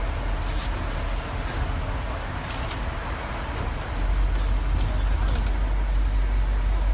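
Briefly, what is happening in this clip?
London double-decker bus heard from inside its upper deck.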